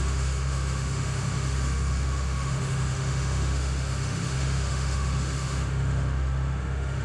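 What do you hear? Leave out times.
Fishing boat's engine running steadily with a constant low drone, and a steady rushing hiss over it.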